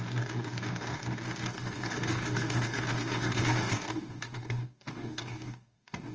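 Domestic sewing machine stitching a basting seam, running steadily at speed, then stopping and restarting in short runs from about three and a half seconds in.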